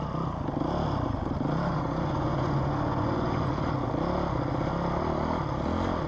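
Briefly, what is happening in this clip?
Off-road trail motorcycle engine heard from a camera mounted on the bike, running and revving up and down as it is ridden over rough stony and grassy track.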